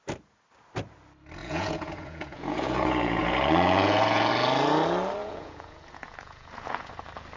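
Two short clicks, then an Audi quattro car's engine starts and revs, rising steadily in pitch for a couple of seconds. It then falls back and runs on quieter, fading out near the end.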